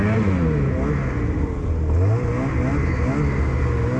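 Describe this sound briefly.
Snowmobile engine running under riding load, its revs rising and falling again and again as the throttle is worked.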